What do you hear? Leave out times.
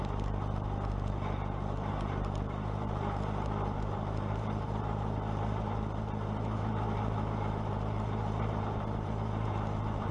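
Case tractor engine running steadily.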